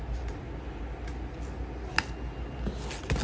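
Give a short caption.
Trading cards being handled and flipped through: scattered soft clicks and rustles.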